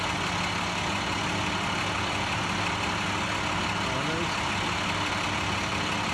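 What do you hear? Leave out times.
School bus engine idling steadily, while the stop arm's electric motor swings the stop sign out on its repaired gear.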